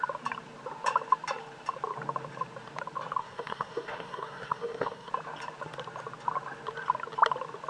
Grybeliai, Lithuania, metallic bridge constructions
frozen pond and metallic bridge construction on it